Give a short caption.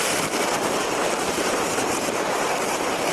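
Steady rush of wind and road noise on a camera mounted on the bonnet of a moving car.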